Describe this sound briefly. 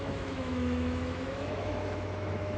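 Cat 385C large hydraulic excavator working: its diesel engine runs steadily under load, with a whine that wavers in pitch as the hydraulics are worked. A few short, sharp knocks sound over it.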